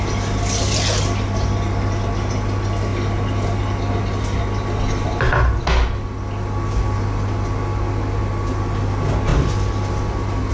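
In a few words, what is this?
water tap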